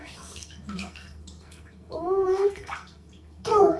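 A toddler in a bathtub making two short vocal sounds, the second briefly louder, over faint bathwater sloshing.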